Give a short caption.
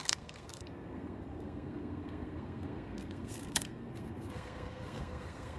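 Crinkling and crunching from a paper-wrapped, breaded fried snack being handled and eaten.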